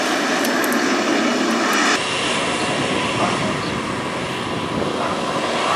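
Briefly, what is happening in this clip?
Jet airliner engines running.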